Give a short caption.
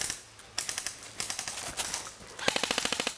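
Airsoft rifles firing rapid full-auto bursts: several short bursts of fast, even clicks.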